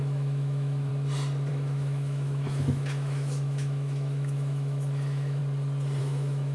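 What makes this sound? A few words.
hot air station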